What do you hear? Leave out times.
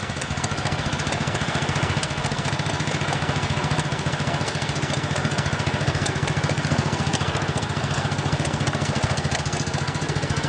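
Garden tractor engine running steadily with a fast, even beat.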